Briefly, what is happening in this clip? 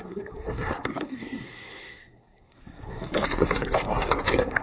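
Scuba diver breathing through a regulator underwater. A short hissing inhale through the demand valve alternates with a long noisy burst of exhaled bubbles, several times over.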